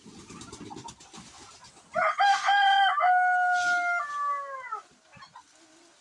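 A rooster crows once, a loud call starting about two seconds in, held on a few steady notes that step down and trail off into a falling glide. Before it, a low rustle of dry litter spilling from sacks onto the floor.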